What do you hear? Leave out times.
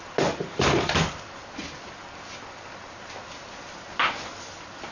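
A few sharp knocks and clunks of a small plastic submersible pump, a Terada SL-52, being set down and handled on a wooden workbench.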